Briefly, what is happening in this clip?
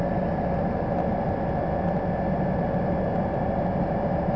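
Cabin noise of an MBB Bo 105 helicopter in flight: its twin turboshaft engines, transmission and rotor make a loud, steady hum of several tones over a low rumble.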